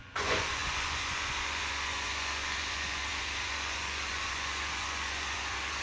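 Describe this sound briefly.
Wax being sprayed onto a car from a car-wash spray lance.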